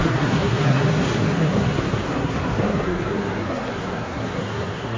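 Steady road-traffic noise: a continuous rumble of passing vehicle engines with road hiss, the low hum shifting as vehicles go by.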